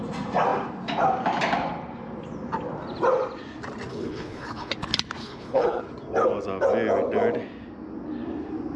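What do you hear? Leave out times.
A dog barking repeatedly, with a few sharp clicks in between.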